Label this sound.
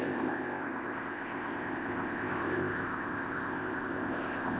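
traffic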